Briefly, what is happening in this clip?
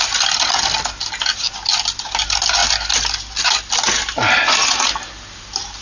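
Hands working in a ceramic bonsai pot.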